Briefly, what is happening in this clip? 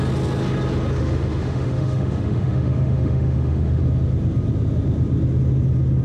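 Diesel locomotives led by a GE ES44AC working a loaded coal train up a grade: a steady deep engine drone with the rumble of loaded coal hoppers rolling past.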